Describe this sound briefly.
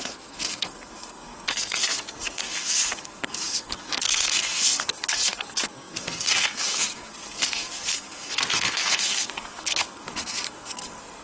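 Paper sheets and envelopes being handled and shuffled, crackling and rustling in irregular bursts.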